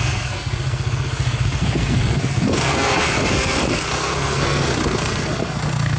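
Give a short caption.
Yamaha dirt bike engine revving as the bike climbs a snowy dirt track.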